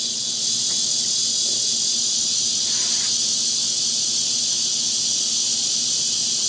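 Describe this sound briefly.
Chorus of cicadas.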